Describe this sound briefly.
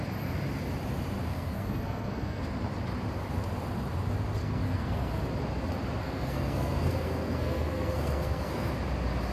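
Steady street traffic ambience: a continuous low rumble of vehicles on a city road, with no single event standing out.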